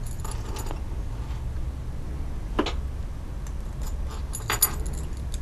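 Light metallic clicks and clinks of split-ring pliers, a small steel split ring and barrel swivels being handled while the ring is opened and fed onto the lure; a few scattered clicks, the loudest cluster near the end.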